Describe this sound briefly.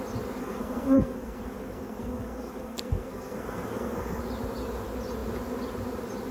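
A swarm of honeybees buzzing steadily as they fly around and walk into a swarm-catching box.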